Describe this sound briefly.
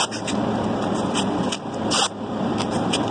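Blue painter's tape pulled off the roll in several short rips, with hands rubbing and smoothing the tape down over stacked wood sheets.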